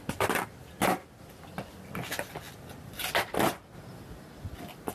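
Skateboard clacking on asphalt: two sharp wooden slaps in the first second or so as the board is set down, then two more about a third of a second apart past the middle, the tail pop and landing of an ollie attempt.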